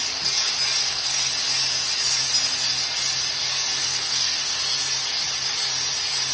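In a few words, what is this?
angle grinder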